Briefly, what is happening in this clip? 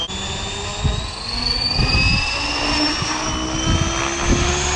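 Electric RC helicopter spooling up.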